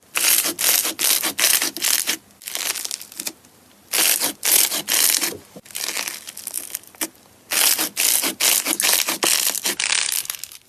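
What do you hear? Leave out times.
Slime being stretched, squeezed and pressed by hand, giving dense rapid crackling and popping like crunchy, beaded slime.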